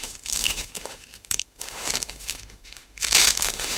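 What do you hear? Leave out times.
Brittle soap chips and thin soap plates crushed and crumbled between bare hands: irregular crisp crunching and crackling in bursts, with short pauses between squeezes.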